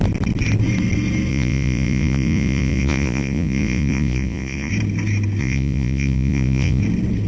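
Ultra4 off-road race car's engine running hard at speed over rough desert ground, heard from inside the car, with a few sharp knocks from the chassis hitting bumps.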